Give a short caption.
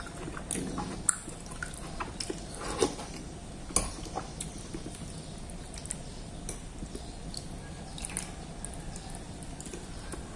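Eating sounds: a metal spoon clinking and scraping in a ceramic soup bowl, with slurping and chewing.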